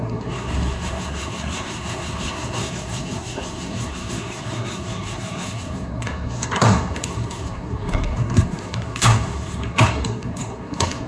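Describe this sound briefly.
Hands handling a thick leather knife sheath with metal snap fasteners.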